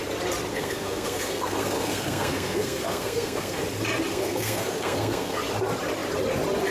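Busy street-food stall ambience: a steady hiss with faint voices, broken by occasional short clinks and knocks, the sharpest just after the start.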